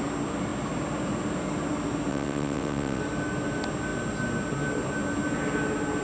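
Overhead travelling crane running: a steady mechanical hum and rumble, with a higher steady whine joining about two and a half seconds in and a single click about three and a half seconds in.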